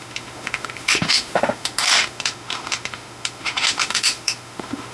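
Sharp metal-and-plastic clicks and rattles of a Stanley multi-bit screwdriver as its bit is pulled out and another fitted into the shaft, in two short bursts.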